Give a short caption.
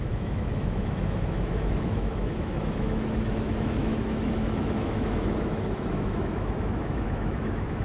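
Steady engine noise from idling semi trucks and traffic.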